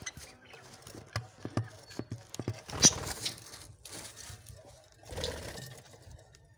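Small scattered clicks and scratches with two short rustling bursts, from a budgerigar clambering onto the entrance of a clay nest pot.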